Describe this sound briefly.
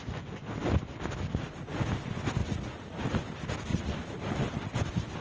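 Irregular rumbling and rustling noise right on the microphone.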